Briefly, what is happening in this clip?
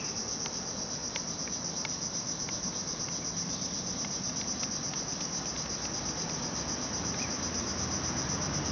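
A steady, high-pitched chorus of insects droning in the roadside trees, unbroken throughout, over a faint low background hum.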